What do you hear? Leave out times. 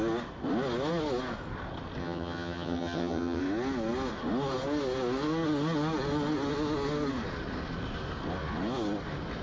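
2024 KTM 300 XC-W's two-stroke single-cylinder engine with an Akrapovic slip-on silencer, revving up and down again and again as the throttle is worked on the ride.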